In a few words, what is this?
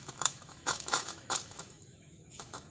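cookware handling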